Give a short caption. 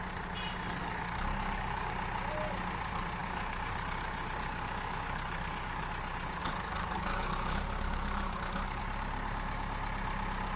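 JCB backhoe loader's diesel engine running steadily under load as the front bucket scoops and lifts soil.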